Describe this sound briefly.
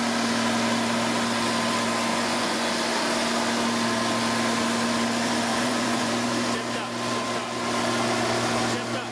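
John Deere 9520T track tractor's diesel engine running under steady load, pulling a sled down the track. It holds a constant drone, with a fainter high whine slowly rising in pitch.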